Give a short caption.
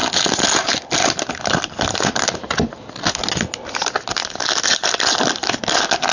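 Foil trading-card pack wrappers being torn open and crinkled by hand, in bouts of crackling with short lulls between.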